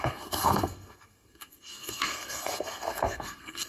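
Page of a hardcover picture book being turned by hand: several short, soft paper rustles and flaps.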